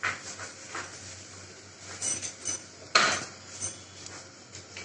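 Metal spoon clinking and knocking against a metal pressure cooker pot: a few light clinks, then one louder knock about three seconds in and a last clink shortly after.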